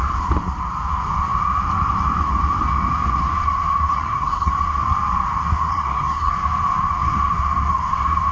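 Kite line humming in the wind: one steady high hum that wavers slightly in pitch, over the rumble of wind buffeting a camera mounted on the line.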